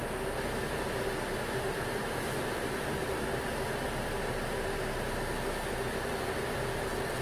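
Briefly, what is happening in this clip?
Router motor on a shop-built pantorouter running steadily at full speed as its bit cuts finger joints in a pine board.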